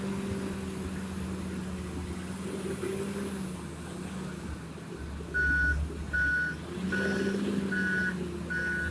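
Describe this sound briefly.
Komatsu WA320 wheel loader's diesel engine running.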